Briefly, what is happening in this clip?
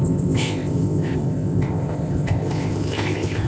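Soft water sloshing as a cat swims through floodwater, over a steady low hum.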